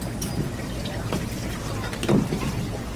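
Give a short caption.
Running tap water with scattered clicks and knocks of raw oyster shells handled on a plastic cutting board.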